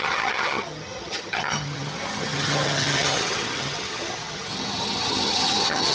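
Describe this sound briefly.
Hand-shaping a curved wooden chair part.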